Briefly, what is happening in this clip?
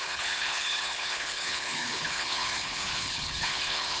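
Makita DPB182 18V cordless portable band saw cutting through a metal tube held in a vise.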